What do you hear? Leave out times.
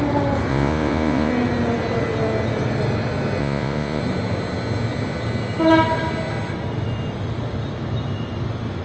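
Queensland Rail electric multiple-unit trains (an SMU and an NGR) arriving.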